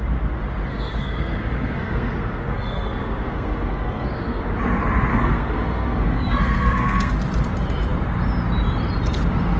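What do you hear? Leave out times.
A gull calling.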